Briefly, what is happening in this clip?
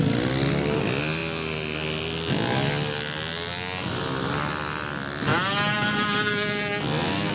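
Drag-racing motorcycles revving hard and accelerating, the engine pitch climbing in several rising sweeps one after another.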